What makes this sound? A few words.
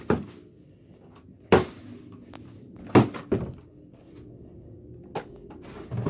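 projector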